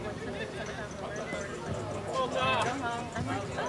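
Several people talking and calling out across a softball field, with one louder, higher-pitched shout a little past halfway.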